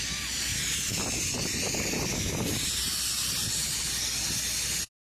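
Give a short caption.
Spray wand hissing steadily as it sprays white elastomeric roof coating, over a low rumble.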